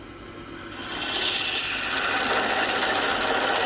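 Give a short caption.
A gouge cutting a spinning yew blank on a wood lathe, shaping the neck of a small vase.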